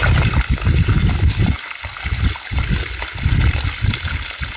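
Water pouring from a plastic pipe outlet and splashing into a pond: a steady rush with uneven low rumbling underneath.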